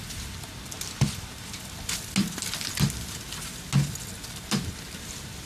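Five sharp knocks, unevenly spaced, as blows break thick rime ice off a frozen broadcast antenna.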